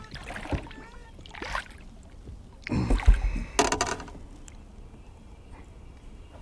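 A hooked fish splashing at the side of a fishing boat as it is landed by hand, with knocks against the boat; the loudest splashes and bumps come about two and a half and three and a half seconds in.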